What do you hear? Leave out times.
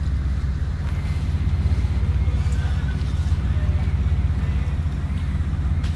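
Diesel engine of a Venetian vaporetto water bus running steadily, a low rumble under way along the canal.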